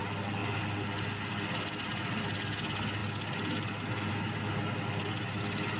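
Large military helicopter running on the ground with its main and tail rotors turning: a loud, steady turbine and rotor noise with a constant low drone.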